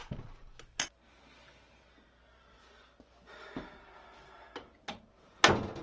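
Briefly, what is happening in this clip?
Scattered sharp metallic clicks and clunks as the cast-iron hex-turret tailstock is handled and worked.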